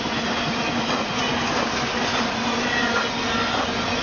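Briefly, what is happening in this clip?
BNSF freight train rolling past at close range: a steady, loud rumble of steel wheels on the rails, with brief faint wheel squeals here and there.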